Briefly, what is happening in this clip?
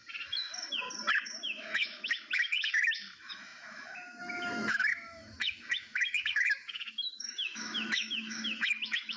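Songbirds chirping and singing, several overlapping, in fast trills and sharp repeated calls broken by short pauses.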